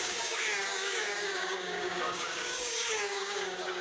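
Superbike racing motorcycles passing on the circuit at speed. Two passes are heard, about half a second in and again from about two seconds in, each engine note dropping in pitch as the bike goes by.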